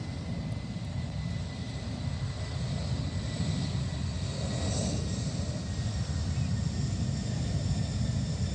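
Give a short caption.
Jet airliner's engines spooling up.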